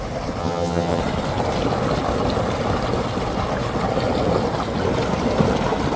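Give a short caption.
Water gushing from a tubewell's discharge pipe and splashing into a concrete tank, a steady rushing splash.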